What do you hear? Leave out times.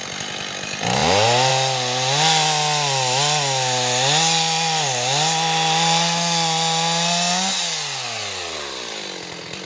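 Chainsaw revved at high speed in two long spells, its pitch dipping and recovering as the throttle is worked.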